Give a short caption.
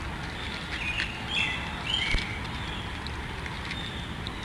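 Outdoor ambience at a bald eagle nest.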